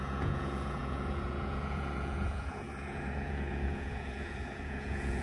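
Engine of small construction equipment running steadily, a low drone that holds one pitch.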